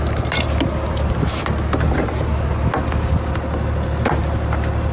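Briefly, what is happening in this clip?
Scattered sharp clicks and knocks of plastic hose fittings and a corrugated vacuum hose being handled and fitted onto a steam-vacuum wand and into the vacuum cleaner's inlet.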